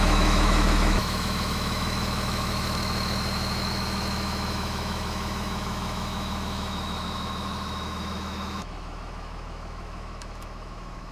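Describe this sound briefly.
Cummins diesel engine of a diesel-pusher motorhome running as the coach rolls slowly past.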